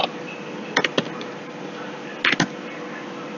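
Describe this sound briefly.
Computer keyboard keystrokes: about nine separate, unhurried key clicks, a few in quick pairs, as a line of code is typed.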